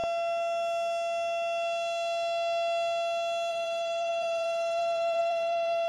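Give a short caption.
Federal Signal STH-10 outdoor warning siren sounding a steady single tone in a test.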